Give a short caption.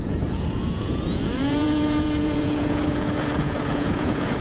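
Small RC model plane's engine and propeller run up to full throttle for the take-off roll.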